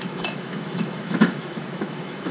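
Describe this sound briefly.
Several sharp metal clinks and knocks, some with a short ring, as a Stihl MS660 chainsaw cylinder is handled and set against a billet aluminium crankcase.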